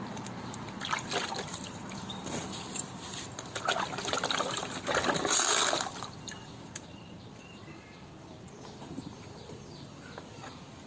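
Water splashing and trickling in a plastic basin as a puppy is washed by hand, with the loudest splash about five and a half seconds in and quieter after.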